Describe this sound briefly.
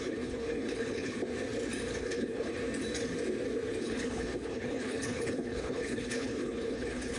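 A police officer walking, picked up by his chest-worn body camera: a steady, loud rustling noise of movement against the microphone, dotted with light clicks and clinks of equipment.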